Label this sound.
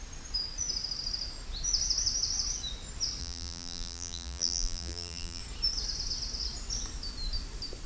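bird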